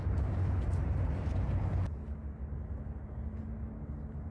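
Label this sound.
ambient noise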